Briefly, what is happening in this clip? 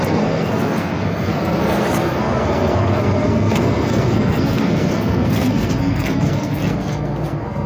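A heavy road vehicle passing by.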